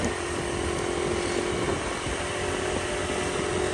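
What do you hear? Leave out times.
A motor vehicle running along.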